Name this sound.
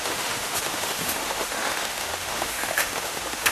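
rain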